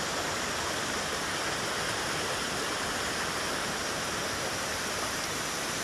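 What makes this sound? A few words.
waterfall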